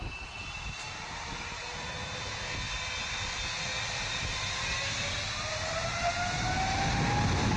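Boeing 777-300ER's twin GE90-115B turbofans spooling up for takeoff: the fan whine rises steadily in pitch and the roar grows louder, with a deepening low rumble near the end.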